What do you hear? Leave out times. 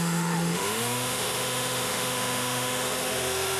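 Portable fire-sport pump's petrol engine revving up from idle to drive water through the hoses.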